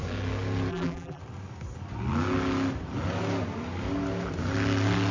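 Carolina Crusher monster truck's engine revving hard as the truck spins on the dirt. Its pitch rises and falls several times, and the loudest rev comes about four and a half seconds in.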